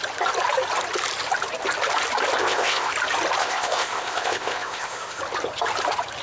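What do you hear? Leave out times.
Small waves lapping against the hull of a wooden rowing boat: faint, soft splashes and gurgles that come and go in uneven swells.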